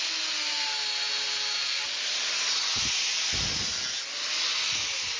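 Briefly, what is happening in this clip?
Steel square tube being cut in a bench vise.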